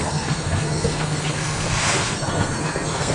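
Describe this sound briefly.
A canoe's electric motor hums steadily with a low tone while the canoe is under way.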